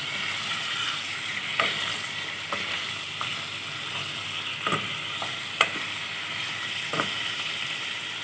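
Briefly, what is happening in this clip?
Chicken pieces sizzling in hot oil in a non-stick karahi, with a wooden spatula knocking and scraping against the pan as they are stirred.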